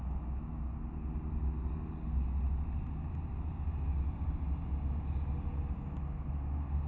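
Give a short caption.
Steady low rumble of a car's engine and road noise heard from inside the moving car, with an engine hum that rises and falls slightly.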